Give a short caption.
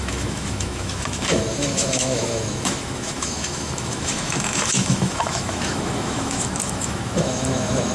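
Cavalier King Charles Spaniel snoring softly in its sleep.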